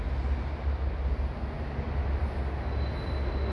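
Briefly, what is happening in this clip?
Roll-forming machine for PGC and PGU steel-framing profiles running, a steady low mechanical drone.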